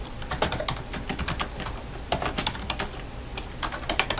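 Typing on a computer keyboard: an irregular run of quick key clicks, over a steady low hum.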